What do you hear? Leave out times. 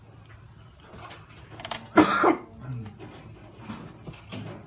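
Small plastic sample tubes, caps and a dropper pipette handled on a countertop.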